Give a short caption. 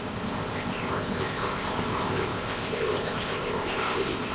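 A flying insect buzzing close by, its hum wavering in pitch and swelling and fading as it moves around.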